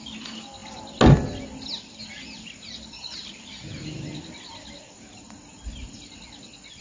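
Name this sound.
dog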